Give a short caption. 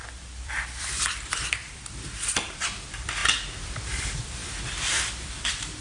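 Tarot cards handled over a wooden table: a card drawn from the deck and laid down beside the others, with scattered clicks, taps and sliding swishes of card on card and table.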